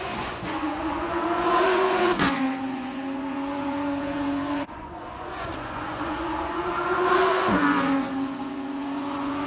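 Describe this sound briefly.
High-performance supercar engines accelerating hard on a hill climb course. The engines rev up in rising pitch and drop sharply at each upshift.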